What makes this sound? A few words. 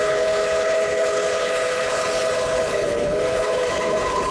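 steam whistle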